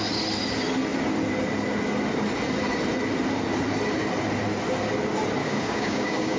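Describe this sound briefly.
Great Western Railway Class 800 Intercity Express Train rolling slowly past, with a steady rumble and hum.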